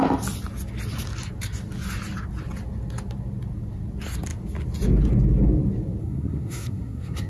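Paperback guidebook being pulled from its cardboard box and opened, with soft paper rustles and a few light clicks of pages and card stock. A dull bump of the book being handled comes about four and a half seconds in.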